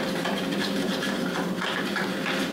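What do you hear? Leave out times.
Scattered light ticks and taps of small wooden pieces being handled against a steel hand plane.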